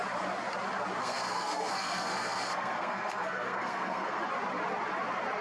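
Steady outdoor background hiss with a faint hum, and a camera lens zoom motor whirring for about a second and a half starting about a second in, followed by a single sharp click.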